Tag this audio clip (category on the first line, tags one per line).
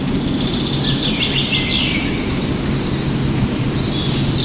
Soundscapes > Nature
nature
natural-soundscape
phenological-recording
modified-soundscape
Dendrophone
soundscape
field-recording
weather-data
alice-holt-forest
artistic-intervention
raspberry-pi
sound-installation
data-to-sound